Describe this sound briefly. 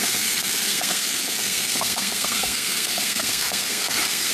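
A pot of beef tongue boiling in its stock, with a steady hiss and scattered small pops and clicks.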